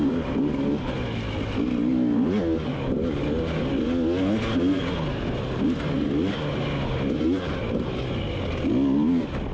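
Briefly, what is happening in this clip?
Dirt bike engine being ridden hard, revving up and down constantly with the throttle.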